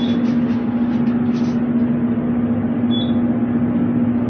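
Steady hum and air noise inside a traction elevator car travelling upward, with one low tone held throughout. A short high beep sounds about three seconds in.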